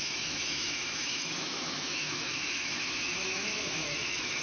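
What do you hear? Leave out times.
Handheld electric angle grinder running under load, its disc grinding a steel workpiece held in a vise, a loud, steady, high-pitched grinding noise.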